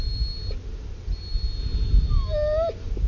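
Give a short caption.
Puppy whining while held back on a leash, eager to get at a bite tug: long high-pitched whines and several short whimpers that slide up and down in pitch.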